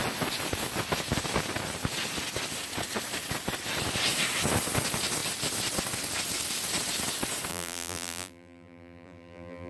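Compressed air hissing from a compressor-fed pistol-grip air blow gun, blasting through a shotgun's opened action to blow out solvent and loosened powder residue. The blast wavers in strength and cuts off sharply about eight and a half seconds in.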